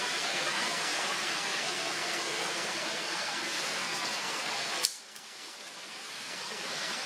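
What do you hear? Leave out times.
A steady, even hiss of outdoor background noise.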